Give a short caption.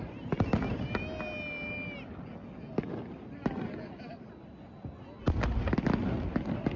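Aerial fireworks bursting overhead.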